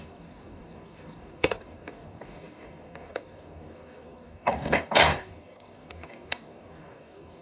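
Handling noise: a few sharp clicks and taps of small hard objects. About five seconds in comes a quick cluster of rattling knocks, the loudest sound.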